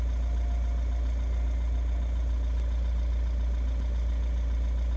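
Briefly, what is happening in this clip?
Steady low engine hum of an idling vehicle, even in loudness, with a few faint steady tones above it.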